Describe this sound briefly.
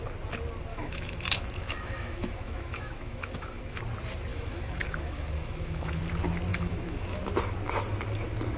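Rambutan rind torn open by fingers, giving soft crackles and small snaps.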